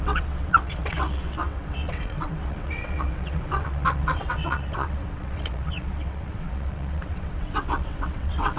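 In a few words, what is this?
chicken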